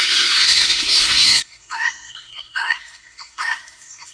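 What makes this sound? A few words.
leaves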